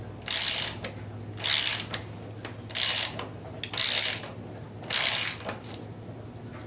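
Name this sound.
ratchet wrench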